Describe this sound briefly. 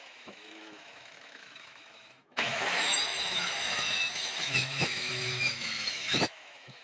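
Handheld electric circular saw cutting into a wooden beam, a motor hum under the rasp of the blade in the wood.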